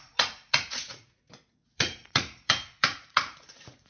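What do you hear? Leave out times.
Hammer striking a chisel to chip rotten wooden floorboard strips off a concrete subfloor.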